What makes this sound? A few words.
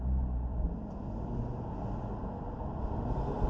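car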